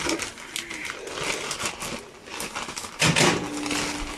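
Clear plastic zip-lock bag rustling and crinkling as it is handled, its press-seal clicking shut. A sharper, louder rustle comes about three seconds in.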